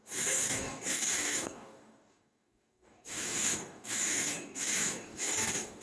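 Aerosol spray can of clear coat hissing in seven short bursts over a motorcycle helmet: two, then a sharp click just after one and a half seconds in, a brief pause, and five more in quick succession.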